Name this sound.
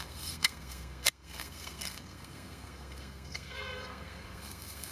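hand hoe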